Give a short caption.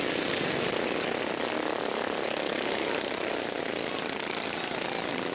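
A field of racing lawnmowers with single-cylinder overhead-valve engines running hard at high revs, their engine notes rising and falling as they pass.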